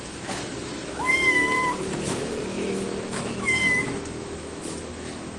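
A kitten meowing three times in high, short calls: once a little over a second in, once near the middle, and once more near the end. Faint clicks can be heard between the meows.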